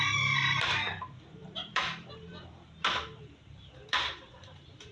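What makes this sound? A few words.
machete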